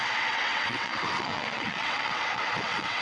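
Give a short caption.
Eurofighter Typhoon's twin EJ200 turbofan jet engines running at taxi power: a steady, loud jet whine over a rushing hiss.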